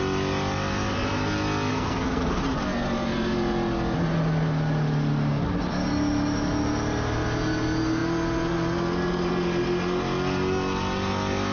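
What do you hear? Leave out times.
Race car engine at race pace.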